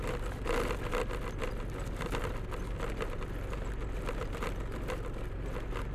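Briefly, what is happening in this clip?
A two-wheeler's engine running steadily while riding over a rough, stony off-road track, with constant rattling and clatter from the bumpy ride.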